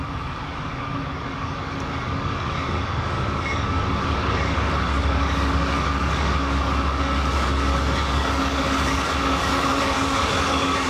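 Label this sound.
diesel locomotive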